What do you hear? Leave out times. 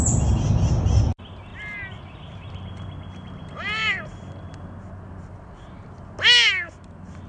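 Serval calling: three short, high, meow-like calls that rise and fall in pitch. The first is faint.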